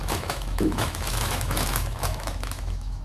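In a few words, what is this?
plastic bag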